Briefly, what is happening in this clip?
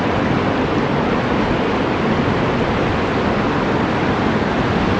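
Whitewater river rapids rushing steadily, a continuous loud wash of churning water.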